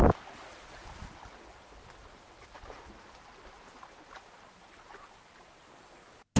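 Wind buffeting the microphone, cutting off abruptly after about half a second. It gives way to a faint, steady outdoor background with a few light ticks. Near the end comes a short, loud burst of noise that fades quickly.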